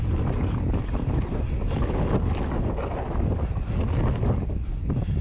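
Wind buffeting the microphone of a camera on a mountain bike descending a dirt trail, over tyres rolling on dirt and gravel and the bike rattling with many small knocks.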